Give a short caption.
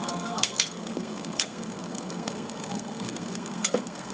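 Burger patty and egg sizzling on a flat-top griddle, a steady frying hiss, with a few sharp clicks of a metal spatula against the plate.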